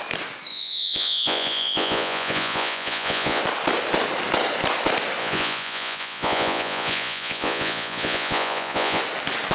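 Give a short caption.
Fireworks going off at close range: dense crackling and popping throughout.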